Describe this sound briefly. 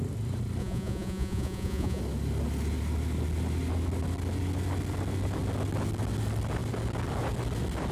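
Motorcycle engine running on the move, a low drone that rises and falls in pitch as the speed changes.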